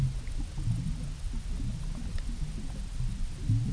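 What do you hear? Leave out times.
Muffled underwater rumble picked up by a camera in a waterproof housing on the canal bed, with short low hums and faint ticks coming irregularly.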